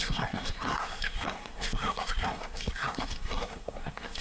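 Shaved ice dusted with matcha powder being chewed, a continuous close run of crisp crunches.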